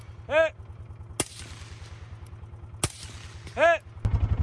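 Two suppressed shots from an AR-15-pattern carbine (Aero M4E1 with a SilencerCo Hybrid 46 suppressor), about a second and a half apart. Each is answered by a short, loud shouted call, one just before the first shot and one about a second after the second.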